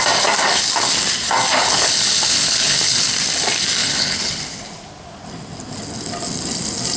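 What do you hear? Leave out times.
Margarine sizzling in a non-stick frying pan as a hot dog bun toasts in it. After a cut comes louder, crackling frying as shrimp cook in the hot fat.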